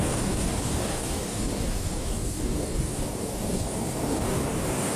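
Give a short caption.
Rough sea surf breaking in rows and washing up a flat sandy beach.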